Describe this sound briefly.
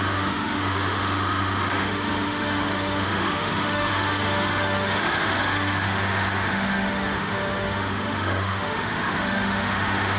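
IHI 45J mini excavator's diesel engine running steadily while the boom and swing are worked.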